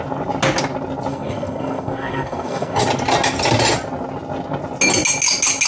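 A metal utensil beating egg yolk in a small bowl: a fast, even run of ringing clinks, about six or seven strokes a second, starting about four and a half seconds in. Before it, a single knock and some brief kitchen clatter.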